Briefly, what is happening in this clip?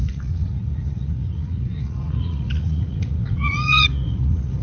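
A young monkey gives three short, high, clear calls in quick succession.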